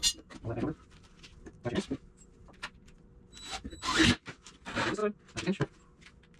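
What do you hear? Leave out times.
Cordless screw gun driving screws into 2x4 lumber, in a series of short bursts with pauses between them.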